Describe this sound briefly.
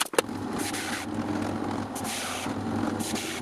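Pencil scratching along a plastic set square on plywood while marking out: a few light clicks.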